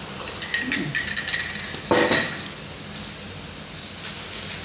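A metal spoon clinking a few times against a ceramic coffee mug, then one louder knock with a short ring about two seconds in.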